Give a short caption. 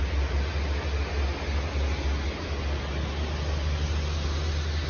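Diesel engines of sugarcane-laden trucks running under load.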